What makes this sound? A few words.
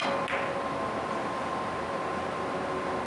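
billiard balls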